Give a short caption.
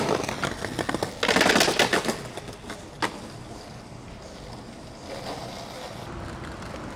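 Skateboard wheels rolling over rough paving, with sharp pops and clacks of the board's tail and landings.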